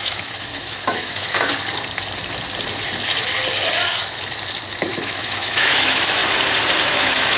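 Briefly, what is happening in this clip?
Chicken and spice masala sizzling in oil in a karahi while a wooden spatula stirs it, with a few scrapes and knocks of the spatula against the pan.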